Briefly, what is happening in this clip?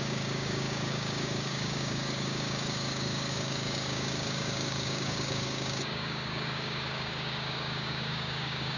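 A small motorboat's engine runs steadily under way, mixed with the hiss of heavy rain on the water and the boat's canopy.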